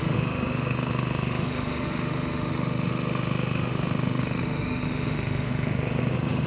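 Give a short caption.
Small petrol water pump engine running steadily at a constant speed.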